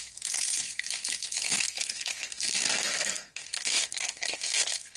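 Foil wrapper of a Pokémon trading-card booster pack crinkling and tearing as it is pulled open by hand: irregular crackles with a sharp snap about four seconds in.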